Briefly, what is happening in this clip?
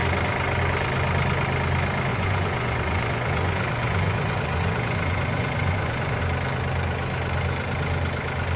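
Compact farm tractor's engine running at a steady idle.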